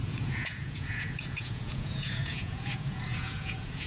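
Small hand weeding tool digging and scraping through damp potting soil in a clay pot, loosening the waterlogged soil, with a sharp click about two-thirds of a second in and a couple of lighter ones shortly after. A steady low hum runs underneath.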